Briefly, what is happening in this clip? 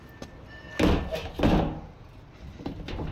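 Lid being put onto a plastic water tank.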